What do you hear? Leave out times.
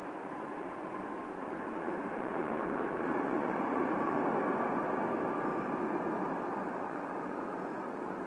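Boeing 747-400 freighter's four turbofan engines at takeoff power during the takeoff roll and climb-out.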